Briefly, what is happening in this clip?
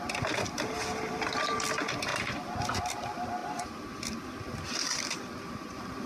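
HP Officejet 4500 inkjet all-in-one printer running a print job: small motors whir in short runs, with many clicks and clunks from the carriage and paper feed.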